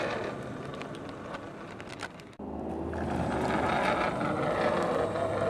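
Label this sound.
RC car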